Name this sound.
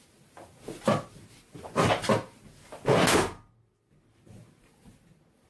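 balloon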